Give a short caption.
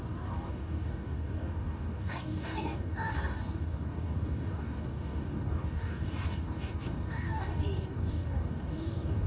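Steady low road and engine rumble inside a car cabin at highway speed.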